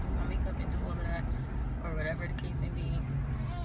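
Steady low road and engine rumble inside a moving car's cabin, with a few faint snatches of voice over it.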